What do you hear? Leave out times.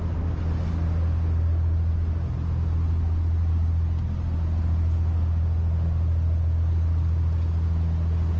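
Sportfishing boat's engine running steadily under way, a constant low drone with wind and water rush over it.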